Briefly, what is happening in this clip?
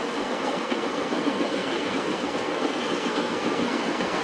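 Steady running noise of a steam-hauled passenger train rolling along the rails at speed, heard from inside a carriage.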